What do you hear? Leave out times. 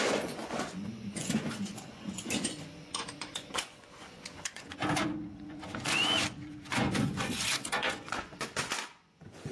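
Wires and quick-connect spade terminals being pulled off a Carrier furnace control board and the board worked loose from its sheet-metal mount: an irregular run of clicks, rattles and rustling of wire and plastic.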